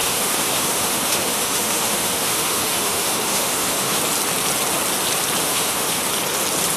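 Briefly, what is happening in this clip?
Heavy rain falling steadily, a dense even hiss of countless drops that holds at the same strength throughout.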